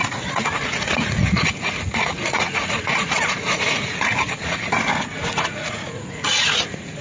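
Steel mason's trowel scraping and tapping against bricks and wet mortar as mortar is pressed into the joints of a brick course: a string of short scrapes and clicks, with one longer, louder scrape about six and a half seconds in.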